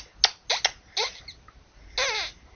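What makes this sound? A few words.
kiss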